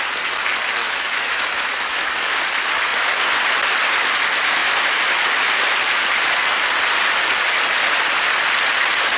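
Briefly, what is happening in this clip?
Audience applauding.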